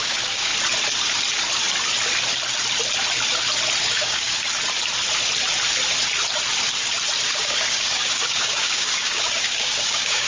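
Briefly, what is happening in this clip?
Steady splashing of water falling into a koi pond, churning its surface.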